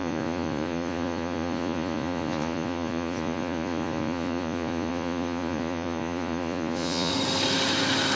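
A steady electric hum with a faint hiss. About six and a half seconds in, a high sizzle starts suddenly as uttapam batter is ladled onto the hot oiled nonstick pan.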